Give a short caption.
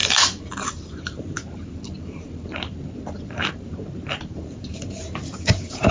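A person drinking from an aluminium soda can between bites.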